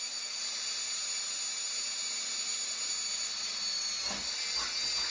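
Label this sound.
cordless drill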